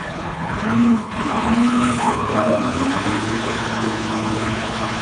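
Diesel engine of a 1985 Kalmar LMV DB13,6-600 forklift truck running while it is driven. Its pitch dips and rises several times in the first three seconds, loudest about a second in, then holds steady.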